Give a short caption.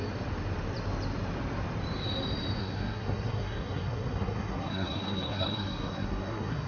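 Steady outdoor background noise like distant traffic, with a constant low hum. A few short, thin high chirps, typical of small birds, sound at intervals throughout.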